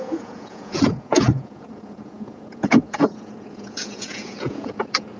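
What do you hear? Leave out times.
Irregular light clicks, taps and rustling from footsteps and from a handheld phone and clothing being moved about while someone walks.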